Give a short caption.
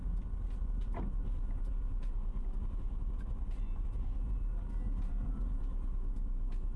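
Moving passenger bus heard from inside the cabin: steady, loud low engine and road rumble.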